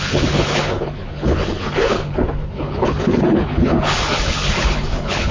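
Packaging rustling and crinkling in irregular bursts as the RC boat's battery and charger are dug out of their box, over a faint steady low hum.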